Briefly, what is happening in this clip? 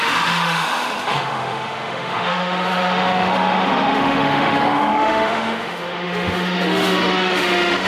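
Racing sports-prototype engines at high revs as the cars pass, pitch rising through the gears and falling off under braking, in several loud swells.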